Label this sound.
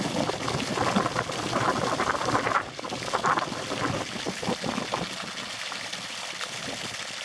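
stream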